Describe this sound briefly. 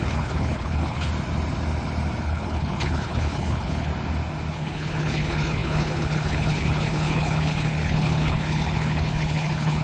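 Fire engines' diesel engines running steadily at a fire scene, powering the pumps that feed the hoses. The engine hum shifts in pitch and level a few times.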